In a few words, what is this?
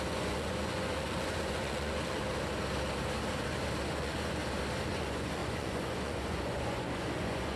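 wheel loader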